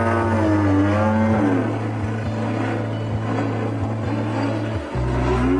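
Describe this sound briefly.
Single-cylinder two-stroke gas engine of a radio-controlled aerobatic plane, running in flight. Its buzz swoops up and down in pitch several times as the plane manoeuvres and throttles.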